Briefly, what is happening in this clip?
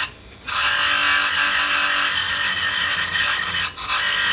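Steel pinion gear ground against a thin abrasive disc spun by a bench-mounted electric motor.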